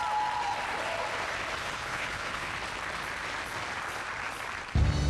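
Studio audience applauding. About four and a half seconds in, the band starts playing, with bass and drums coming in under the clapping.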